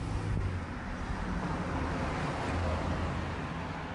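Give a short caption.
Road traffic.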